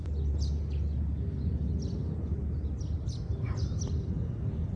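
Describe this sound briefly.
Outdoor ambience: scattered bird chirps over a steady low rumble.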